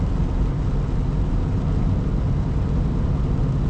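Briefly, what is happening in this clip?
Steady engine drone and road noise heard inside a truck's cab while it drives at highway speed.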